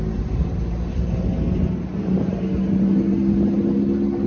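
Locomotive air horn sounding for the grade crossing, a steady chord: one blast ends just after the start, and another long blast begins about two seconds in and cuts off sharply near the end. Road traffic rumbles underneath.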